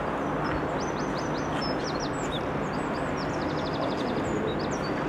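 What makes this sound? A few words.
bird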